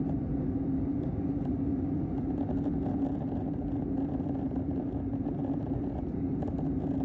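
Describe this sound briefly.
Airbus A321neo cabin noise in flight, heard at a window seat over the wing: a loud, even rush of engine and airflow noise with a steady low hum.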